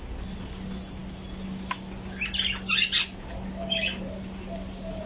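Caged budgerigars chirping: a couple of short bursts of high chirps about halfway through, then fainter lower notes, over a steady low hum.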